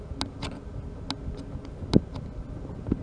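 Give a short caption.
Balance plough being drawn across a stubble field, its steel frame and wheels giving irregular clanks and ticks over a low rumble.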